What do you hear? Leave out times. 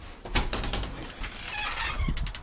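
Rubbing and clicking of a handheld camera being carried.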